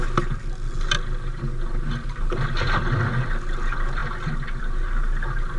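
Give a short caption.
Small fishing boat's engine running steadily with a low rumble, with a few brief knocks over it.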